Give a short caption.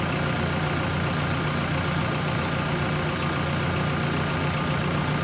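Diesel engine of a JCB 3DX backhoe loader idling steadily.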